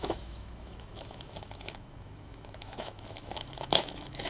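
Paper and plastic packaging crinkling and tearing as a small knife cuts open a wrapped kitchen knife, with scattered light rustles and a sharper crackle about four seconds in.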